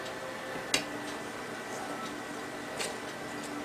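A single sharp click about a second in, with a fainter one near the end, from hands handling a tin can, over a faint steady hum.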